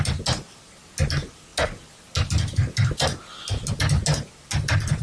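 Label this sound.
keyboard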